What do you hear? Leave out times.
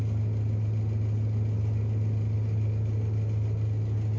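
Bus engine idling, heard inside the cabin as a loud, constant low drone.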